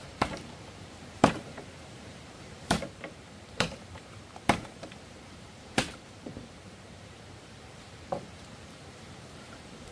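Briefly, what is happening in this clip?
A blade chopping on wood: sharp single strikes at an uneven pace, some in quick pairs.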